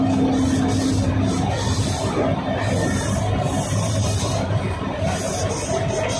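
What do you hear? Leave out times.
Felt-tip permanent marker scratching across butter paper in a series of short strokes, each a brief hiss with small gaps between them as the pen lifts and sets down again.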